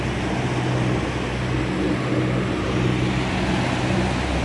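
Motor yacht's engines running steadily underway, a low even hum over a steady rushing noise of wind and water.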